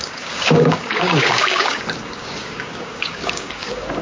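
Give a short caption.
Double-bladed paddle dipping and splashing as a canoe is paddled along.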